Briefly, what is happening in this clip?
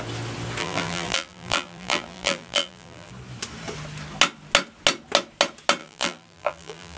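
Kitchen knife chopping on a thick round wooden chopping block.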